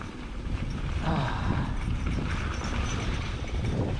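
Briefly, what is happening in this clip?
Mountain bike riding fast over a rough dirt trail: steady tyre and bike-rattle noise with wind rumble on the microphone.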